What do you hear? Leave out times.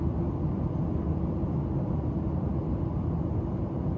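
Steady cabin noise inside a Boeing 737-700 on approach: a constant, even rumble of airflow and its CFM56-7B turbofan engines.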